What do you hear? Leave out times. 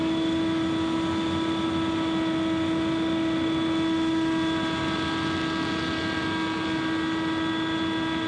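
Gas-engine stand-on leaf blower running steadily and loud, a constant whine over the engine and the rush of air.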